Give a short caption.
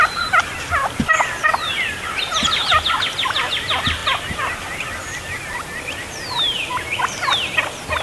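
Wild turkey tom gobbling several times at close range, each gobble a rapid rattling run of notes, over a background of thin falling whistles.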